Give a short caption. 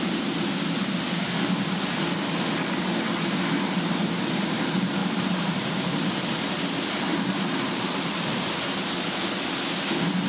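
Mirage volcano attraction erupting: a steady, loud rushing noise like pouring water, with a low rumble under it, from the show's water cascades and fire jets.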